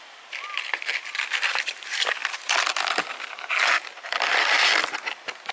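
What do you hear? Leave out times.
Paper towel in a glass bowl crinkling and rustling while a handful of corn seeds is tipped in.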